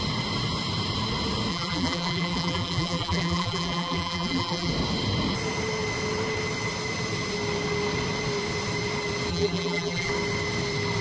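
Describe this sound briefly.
Jet engines whining steadily on a flight line: a loud, even roar with several high tones held over it. The mix of tones changes abruptly a few times, at cuts between shots.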